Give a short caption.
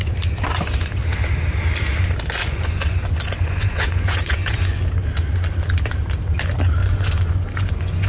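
Thin clear plastic bags crinkling and crackling in the hands as small Beyblade parts are unwrapped, an irregular run of small crackles with a few louder ones in the later part.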